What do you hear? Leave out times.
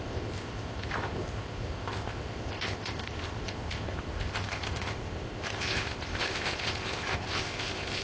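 Paper cupcake liners crinkling and rustling as gloved hands push lotion bars out of silicone molds and tuck them into the liners.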